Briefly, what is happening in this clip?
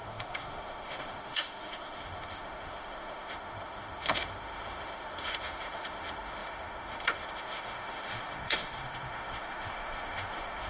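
Hands working in an engine bay: a dozen or so sharp, scattered clicks and snaps of hoses and plastic fittings being handled and pushed on, over faint steady background noise.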